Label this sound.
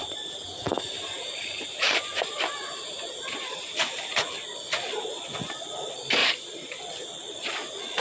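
shovel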